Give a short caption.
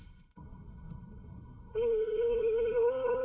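Two-tone radio paging alert from fire dispatch.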